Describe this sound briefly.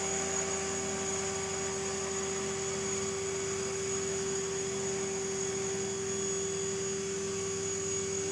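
Align T-REX 500 electric RC helicopter hovering: a steady whine from its motor and drivetrain over the buzz of the spinning rotor blades, holding an even pitch and level throughout.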